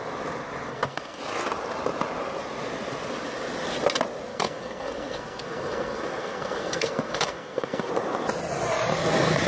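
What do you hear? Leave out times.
Skateboards rolling on concrete, with many sharp clacks scattered throughout: tails popping and boards landing and hitting ledges.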